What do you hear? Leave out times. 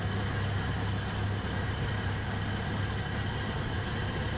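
Vehicle driving along a road: steady engine and road noise.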